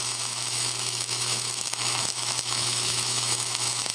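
Dual shield (gas-shielded flux-cored, E71T-1) arc welding vertical uphill on steel plate: the steady crackling sizzle of the arc, with a steady low hum under it.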